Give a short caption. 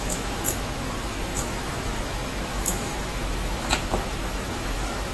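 Computer mouse buttons clicking, about seven scattered clicks at irregular intervals, over a faint steady hum.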